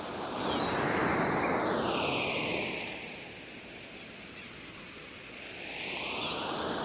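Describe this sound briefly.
Ocean surf from a new age nature-sounds cassette, rising and falling in slow swells, with small birds chirping over it.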